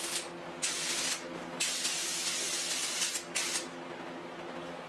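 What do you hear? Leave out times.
Compressed-air spray gun hissing in on-off bursts as its trigger is pulled and released while spraying epoxy primer.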